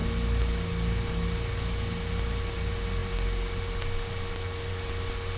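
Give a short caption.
Steady electrical hum with a constant single tone held unchanged.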